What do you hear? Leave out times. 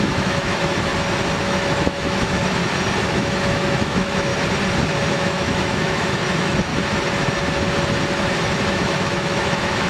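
The A-10 Thunderbolt II's two General Electric TF34 turbofan engines running at taxi power: a steady rush with a high whine held at an even pitch.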